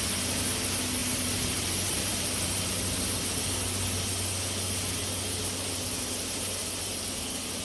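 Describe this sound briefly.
A DE10 diesel-hydraulic locomotive idling with a steady low engine hum.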